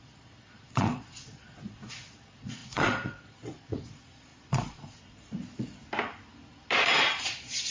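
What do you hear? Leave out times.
Raw salmon pieces being handled and moved around in a glass dish.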